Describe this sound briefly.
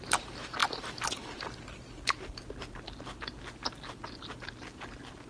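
Close-up chewing of a stuffed bell pepper with rice and ground turkey.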